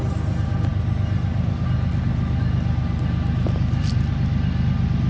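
Diesel locomotives of an approaching freight train rumbling steadily.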